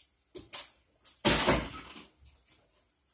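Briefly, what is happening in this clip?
Irregular short scrapes, rustles and knocks of hands and a hand tool working the wiring at a plastic electrical box, with brief quiet gaps between them.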